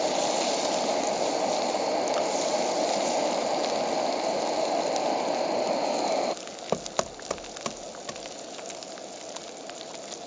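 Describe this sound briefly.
Sausages and eggs frying in a pan on a canister gas camp stove, sizzling steadily.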